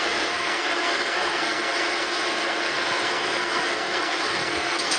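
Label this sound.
metal lathe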